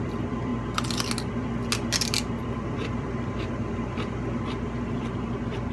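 Crisp crackles and clicks from someone eating fried chicken: short bursts about a second and one and a half seconds in, then faint ticks, over a steady low hum.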